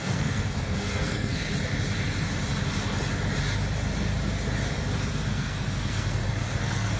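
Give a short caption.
Light propeller aircraft: a steady rushing engine and propeller noise throughout, with a low-wing single-engine propeller plane passing low overhead.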